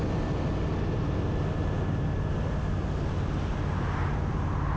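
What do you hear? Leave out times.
Indian Scout Sixty's V-twin engine running at a steady cruising pitch, with heavy wind buffeting the microphone.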